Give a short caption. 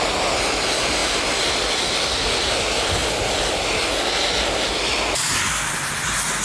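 Water spraying from a garden hose spray nozzle onto a bonnet sound-deadening pad, a steady hiss of spray hitting the material.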